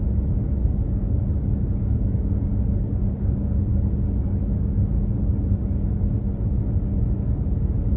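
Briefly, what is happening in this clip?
Steady rumble of a container ship's engines and machinery heard on board, with a constant hum running underneath.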